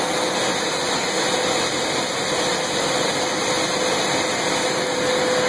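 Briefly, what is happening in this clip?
Underground mining machinery running.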